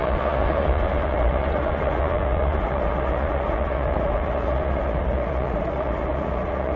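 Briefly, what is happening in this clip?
Freight train of covered grain hoppers rolling by: a steady rumble of steel wheels on rail with a constant hum running through it.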